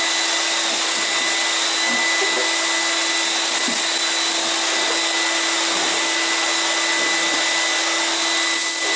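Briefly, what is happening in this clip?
Steady whirring of an electric motor and fan, a constant rush of air with a low hum and a thin high whine, unchanging throughout.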